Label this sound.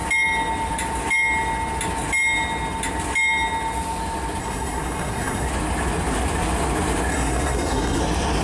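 locomotive bell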